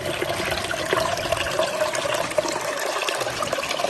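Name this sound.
water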